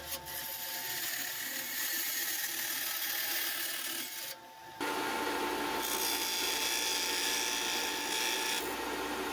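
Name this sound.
disc sander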